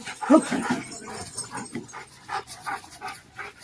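American bully dog panting in quick, rhythmic breaths, with a couple of short whines in the first half-second.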